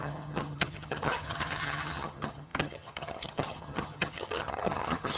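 Skateboard wheels rolling on concrete, with repeated sharp clacks and knocks of the board striking the ramp and coping, and a louder rushing scrape near the end.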